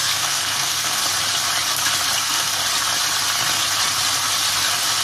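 Chicken pieces frying in oil in a frying pan: a steady sizzling hiss.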